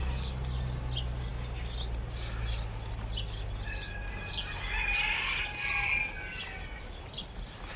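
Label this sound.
rooster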